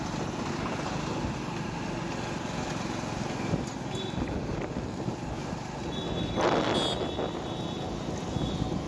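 Steady engine and road rumble from riding in an open vehicle, with wind buffeting the microphone; a brief louder rush about seven seconds in.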